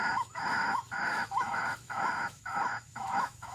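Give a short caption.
White-breasted waterhen calls.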